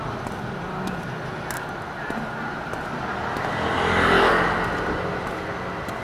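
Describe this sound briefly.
Street ambience fading in from silence.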